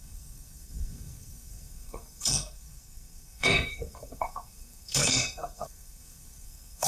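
Small steel ratchet parts (washers and other small pieces) dropped one at a time into a glass jar of cleaning fluid, each landing with a sharp clink against the glass. Four clinks, about a second and a half apart.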